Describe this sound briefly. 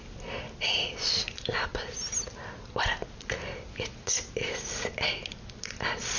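A person whispering close to the microphone in short phrases, with small clicks between them.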